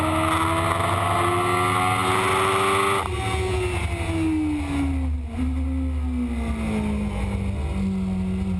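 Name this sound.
motorcycle engine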